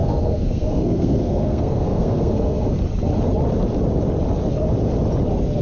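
Steady low rumble of wind buffeting the microphone of a camera carried on a moving mountain bike, mixed with the bike's rolling noise over the trail.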